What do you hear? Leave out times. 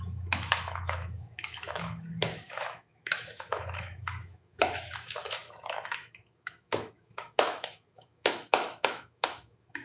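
A hand mixing boiled black chickpeas, potato and onion, wet with lemon juice, in a plastic bowl.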